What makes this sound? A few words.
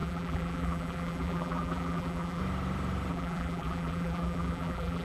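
engine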